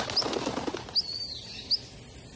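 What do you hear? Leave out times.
Small songbird chirping.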